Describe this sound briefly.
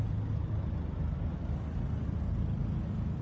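Steady low rumble of city road traffic.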